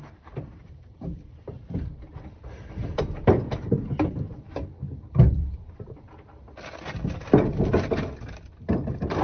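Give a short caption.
A shovel scraping and knocking in a pickup truck bed as dirt, straw and junk are cleared out, with scattered heavy thumps.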